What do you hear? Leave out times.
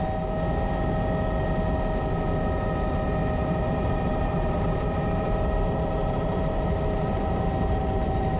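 Bell 206 JetRanger helicopter heard from inside the cockpit in flight: its Allison 250 turboshaft engine and rotors make a steady loud rumble under a turbine whine of several high tones, and the main tone wavers slightly in pitch now and then.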